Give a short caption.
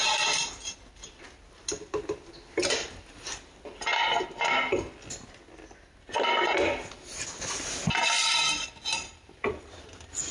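Metal hand tools clinking, clattering and scraping while a motorcycle's rear wheel is taken off.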